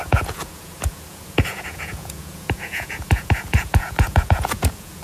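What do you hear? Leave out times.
Stylus writing on a tablet's glass screen.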